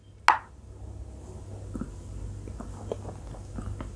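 A single short, sharp pop about half a second in, then faint room tone with a few soft little clicks.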